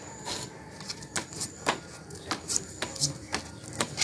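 Playing cards being handled and laid down on a wooden bench: a scatter of light, irregular clicks and snaps.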